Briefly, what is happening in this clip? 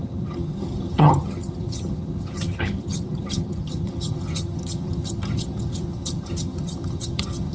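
Hands squeezing and rolling raw minced meat into a meatball: faint, quick wet ticks and squishes.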